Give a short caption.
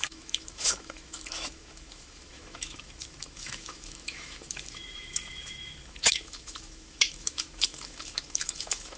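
Close-up eating sounds: chewing, wet mouth smacks and many quick clicks, with crisp crunches of papad, over a steady low hum.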